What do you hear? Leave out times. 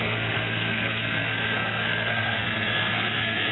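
Loud, steady aircraft engine noise: the F-86 Sabre's turbojet whining as it idles on the taxiway, mixed with the drone of a propeller warbird flying past, its pitch falling as it goes by.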